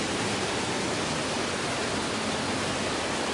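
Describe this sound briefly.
Nabegataki waterfall, a wide curtain of water falling from a rock overhang into its pool: a steady rush of falling and splashing water.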